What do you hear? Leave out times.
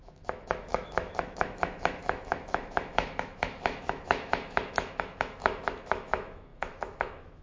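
Kitchen knife chopping a red onion on a plastic cutting board.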